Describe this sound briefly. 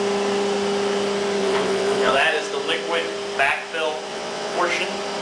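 Schaefer Technologies LF-10 semi-automatic capsule liquid filler running a liquid backfill: a steady electric hum from its positive displacement pump and turntable drive, with faint regular ticks.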